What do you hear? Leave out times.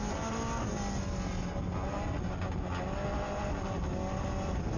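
Dirt-track race car engine heard from inside the cockpit, its pitch rising and falling through the turns of the oval.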